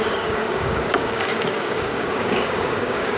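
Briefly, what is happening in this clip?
Honey bees humming steadily over an open hive, with a few sharp clicks and knocks from the wooden hive frames being handled.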